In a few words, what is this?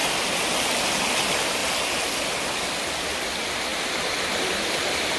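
river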